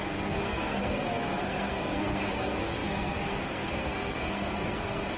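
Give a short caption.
Steady low background rumble with a constant hum.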